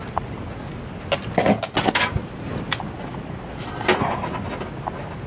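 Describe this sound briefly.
Handling noise from hands working over a computer: scattered light clicks and short bursts of clatter and rustle, a few of them louder.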